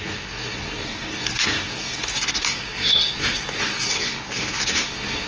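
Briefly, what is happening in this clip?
A dachshund gnawing and tearing at a coconut's husk with its teeth: irregular short crunches and scrapes.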